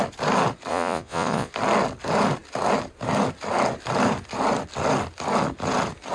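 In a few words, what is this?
pocket chainsaw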